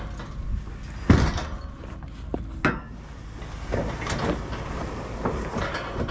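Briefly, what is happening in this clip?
Steel-pipe cattle feed bunk being gripped and shifted by hand over grass: scraping and rattling of the metal frame, with several sharp knocks.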